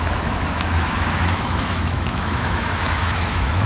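Steady outdoor street ambience: an even hiss over a low rumble, with no distinct events.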